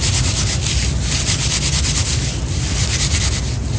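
Dry pine needles rustling steadily as they are rubbed and twisted between the hands into a tinder bundle.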